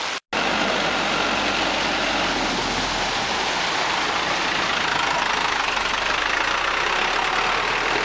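Light truck's engine running as it drives through floodwater, with the steady rushing and splashing of water churned up by its wheels. A brief dropout of silence about half a second in.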